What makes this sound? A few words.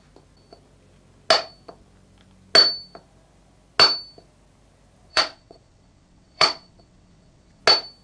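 hammer and chisel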